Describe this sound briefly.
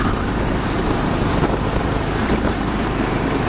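A 13 hp kart engine running hard at racing speed, heard from a microphone in the driver's helmet. A few short tyre squeals come through the corners.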